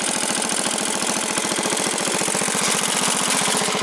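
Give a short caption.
1967 Sears Suburban 10 garden tractor engine running steadily under load as the tractor pushes snow with its front blade.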